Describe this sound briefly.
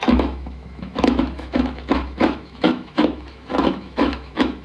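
Hard ice cubes being bitten and chewed close to the microphone.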